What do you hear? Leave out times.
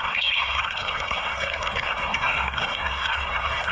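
Orange-headed thrush calling over the steady rush of running water: short sharp calls scattered throughout.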